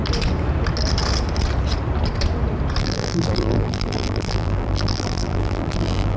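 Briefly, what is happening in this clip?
Scattered light clicks and small rattling runs of poker chips being handled and stacked at the table, with a faint murmur of voices.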